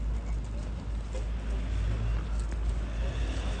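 Outdoor road noise: a steady low rumble of vehicles moving slowly on the road, with no single loud event standing out.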